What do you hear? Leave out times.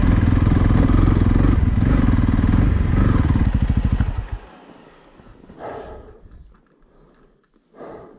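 Honda CRF300 Rally's single-cylinder engine working hard as the bike is ridden over a rough, rocky trail, the revs rising and falling continually.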